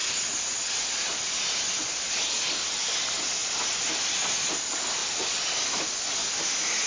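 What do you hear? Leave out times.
Zillertalbahn narrow-gauge 0-6-2 tank steam locomotive getting under way with its cylinder drain cocks open, steam hissing out loudly and steadily.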